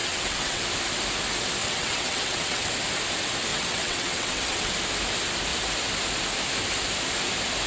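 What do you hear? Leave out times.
Manai Falls waterfall pouring into a pool in a rock gorge: a steady, unchanging rush of falling water, strongest in its high hiss.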